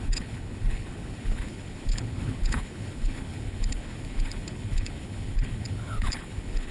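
Footsteps walking through tall field grass: steady thuds and light clicks at walking pace, about two steps a second.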